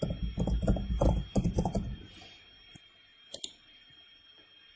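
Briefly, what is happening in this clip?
Typing on a computer keyboard in two quick runs of keystrokes.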